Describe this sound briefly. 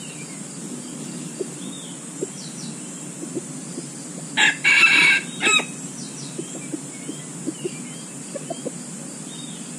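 Roosters crowing in a challenge exchange between a wild red junglefowl and a decoy rooster.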